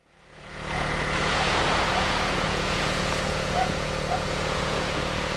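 Brief silence, then a steady outdoor background fades in: an even hiss over a low steady hum, with a few faint short chirps from about one and a half seconds in.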